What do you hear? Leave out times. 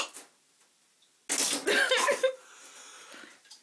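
A man coughing hard in about six separate fits with short pauses between, choking on a spoonful of dry ground cinnamon.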